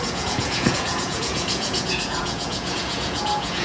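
Felt-tip marker scribbling on paper: faint, quick back-and-forth colouring strokes, about eight a second, that stop a little past halfway, with one light tap about a second in.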